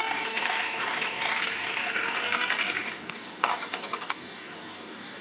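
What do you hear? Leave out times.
Electric hand mixer running with its beaters in a steel bowl of butter mixture.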